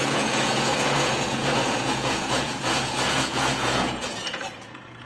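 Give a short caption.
Brobo Super 300 industrial cold saw running with a steady hum, its 12-inch blade cutting steel tube.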